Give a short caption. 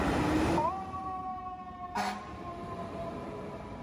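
Fire engine's diesel running at idle.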